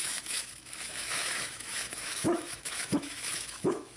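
An American bulldog tearing and chewing tissue-paper gift wrapping, the paper crinkling and ripping, with three short grunts from the dog in the second half.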